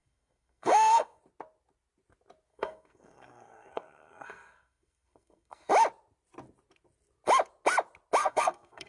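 A dog barking: six short, sharp, high-pitched barks, one about a second in and a quick run of five in the last few seconds. Between them, midway, comes a faint scraping of a hand tool.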